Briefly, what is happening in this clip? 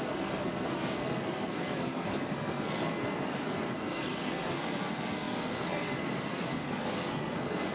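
Forge shop machinery running.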